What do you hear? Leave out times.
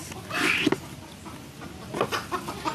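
Chickens clucking in short calls, with the soft scrape and tap of a glue brush worked over rubber tyre strips.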